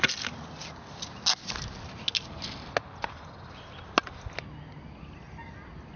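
Fly-fishing tackle being handled, with sharp clicks and small knocks from the rod sections and a plastic fly box. The clicks come irregularly over the first four and a half seconds and then stop, leaving a quieter steady background.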